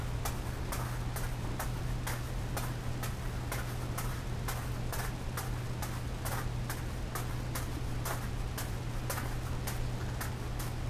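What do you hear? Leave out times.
Quick, uneven clicking of a gigaminx puzzle's plastic layers being turned, mixed with the soft slaps of juggling balls caught in the hand, over a steady low hum.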